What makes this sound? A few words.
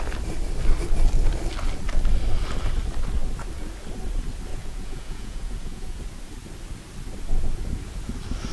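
wind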